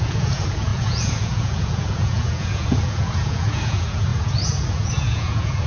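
Several short, high chirps, each falling in pitch, over a steady low rumble.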